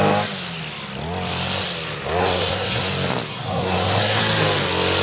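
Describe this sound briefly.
Grass trimmer cutting grass.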